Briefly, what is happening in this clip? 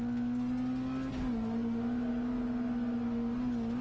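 Race car's engine heard from inside its stripped-out cabin, running hard on a gravel track.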